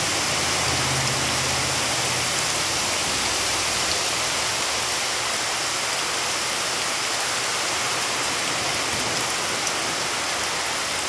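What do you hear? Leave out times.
Heavy rain falling steadily on wet pavement and standing water, an even hiss throughout.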